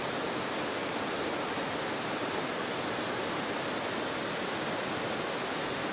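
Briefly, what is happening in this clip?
Creek waterfall cascading over rock ledges: a steady, even rush of falling water.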